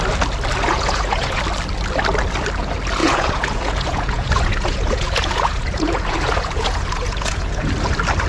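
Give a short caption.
Small waves lapping and splashing irregularly against the rocks at the water's edge, over low wind rumble on the microphone.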